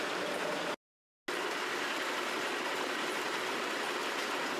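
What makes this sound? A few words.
machinery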